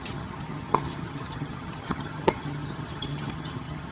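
Tennis rally: sharp pops of the ball on racket strings and court, three in all, about a second and a half apart.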